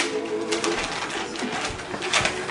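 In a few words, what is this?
wrapping paper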